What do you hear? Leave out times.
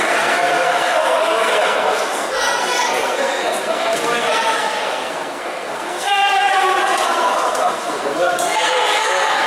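Indistinct voices echoing in a large sports hall: talk and calls from people around a judo mat, rising and falling, with a steady background of hall noise.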